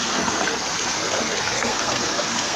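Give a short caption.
Shallow mountain stream running over rocks, a steady, even rush and trickle of water.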